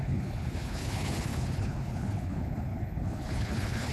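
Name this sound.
waves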